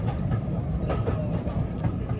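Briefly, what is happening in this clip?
Passenger train coach running along the track, heard from inside.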